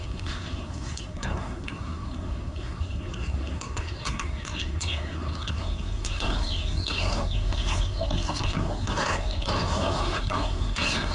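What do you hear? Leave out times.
Tamarind sauce sizzling as it simmers and reduces in an aluminium pan, with a metal spoon scraping and clicking against the pan as it is stirred.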